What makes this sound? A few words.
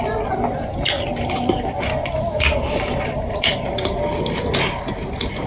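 chewing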